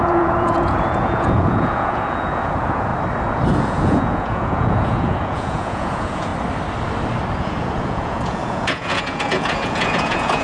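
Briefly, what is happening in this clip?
The Ilyushin Il-14T's Shvetsov ASh-82T radial engine being cranked for its first start, the propeller turning slowly without the engine catching.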